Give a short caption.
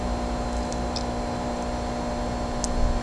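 Steady electrical hum with a low hiss, and a few faint ticks scattered through it.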